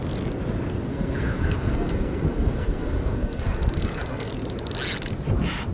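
Spinning reel being cranked against a heavy fish, a run of small clicks and whirring, over a steady low rumble of wind on the microphone and the boat.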